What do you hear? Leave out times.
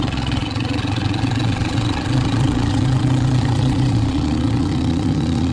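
Swaraj 855 tractor's diesel engine pulling steadily on the road, its note slowly rising as it gathers speed.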